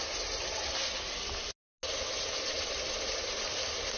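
Chicken pieces sizzling steadily in hot oil in a pressure cooker pot, with a low steady hum underneath. The sound cuts out to silence briefly about one and a half seconds in and again at the end.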